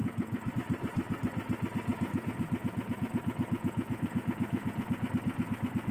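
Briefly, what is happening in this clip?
Motorized outrigger boat's engine running steadily with an even, rapid chugging beat, the boat under way while trolling.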